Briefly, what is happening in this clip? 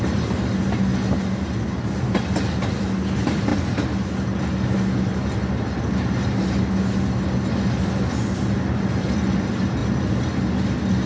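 Diesel-electric locomotive running steadily as it rolls along the track, its engine hum over the constant rumble of wheels on rail.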